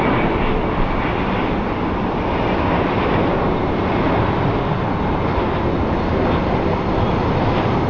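Virgin Atlantic Airbus A330-900neo's twin turbofan engines passing low on final approach: a steady jet roar.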